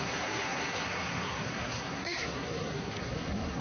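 Steady wind noise on the microphone with a soft shoreline wash, and one brief sharp sound about two seconds in.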